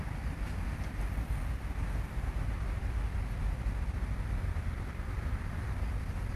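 Wind buffeting the microphone, a steady low rumble over the even hum of distant road traffic.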